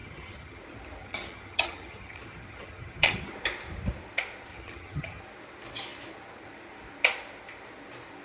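A metal spoon stirring thick pav bhaji in a metal kadai, clinking against the pan about ten times at an uneven pace.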